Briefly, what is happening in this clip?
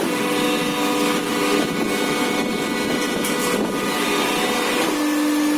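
Plastic injection moulding machine running.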